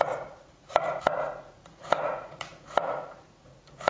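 Chef's knife slicing a fresh cucumber into strips on a wooden cutting board: six sharp knocks of the blade on the board at an uneven pace, each trailing off briefly.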